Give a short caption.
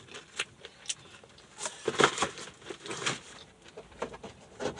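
A person chewing fried food close to the microphone: soft wet mouth clicks throughout.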